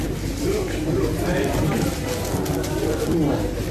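Rapid plastic clicking and clatter of a 7x7x7 speedcube being turned, over background voices.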